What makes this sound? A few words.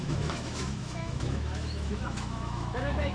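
motorcycle engine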